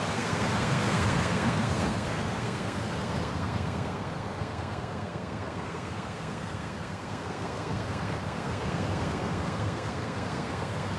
Soundscapes > Nature
Crashing waves by the coast 1
Ocean waves on the beach. Recorded on the Isle of Man, Glen Maye Beach. Recorded with Rode NTG5, Tascam DR40.
sea, waves, shore, coast, ocean